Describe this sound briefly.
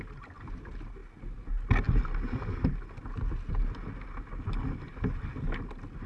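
Wind rumbling on a camera microphone aboard a Sun Dolphin kayak on the water, with irregular low knocks and thumps and a few sharper clicks.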